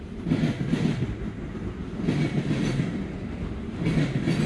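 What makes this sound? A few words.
freight train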